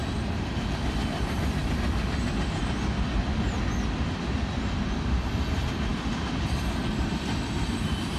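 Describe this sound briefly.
Manifest freight train's cars, tank cars among them, rolling past steadily on steel wheels, with a few faint clicks.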